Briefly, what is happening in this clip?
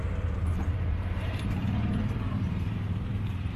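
Auto-rickshaw engine running steadily while the tuk-tuk drives, a low drone with road rattle, heard from inside its open cab.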